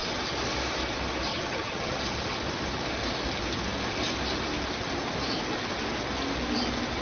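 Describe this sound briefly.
Spice paste frying in hot oil, sizzling and crackling while a spatula stirs it through the pan.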